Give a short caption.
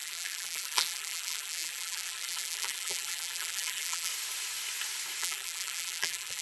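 Chicken thighs frying skin-side down in an unoiled frying pan, sizzling steadily as their fat renders out.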